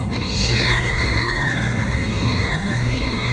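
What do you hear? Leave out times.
Cat yowling, played back from a cat video through laptop speakers.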